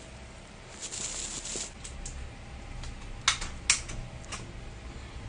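A few sharp clicks and knocks from a ceiling fan blade being handled at the fan's hub, over a steady low hum.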